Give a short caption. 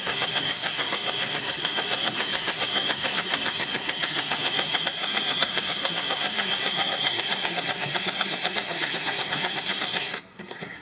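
Usha Janome Excella electric sewing machine running steadily, stitching a saree hem with its hemming stitch: a rapid, even needle clatter over a high motor whine.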